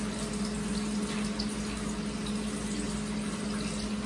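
A steady low hum with a faint even hiss underneath, unchanging throughout.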